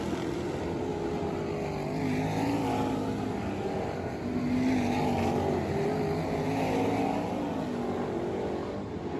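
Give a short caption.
A field of winged 360 sprint cars racing on a dirt oval, their V8 engines running loud together. The pitch keeps rising and falling as the cars circle and pass close by.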